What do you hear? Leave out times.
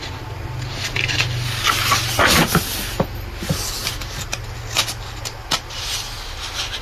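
Pages of a paper instruction booklet being turned and smoothed down by hand: paper rustling with scattered light flicks and taps.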